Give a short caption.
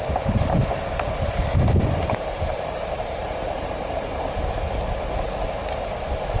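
Open-air field ambience.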